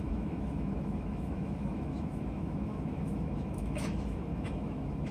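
Steady low rumble of a Boeing 737 jet heard from inside the cabin as it taxis onto the runway, engines not yet spooled up for the takeoff roll. A short click about four seconds in.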